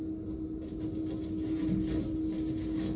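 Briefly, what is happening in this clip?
Komatsu hydraulic excavator running with a steady drone while its bucket and thumb crunch and crack through demolition debris.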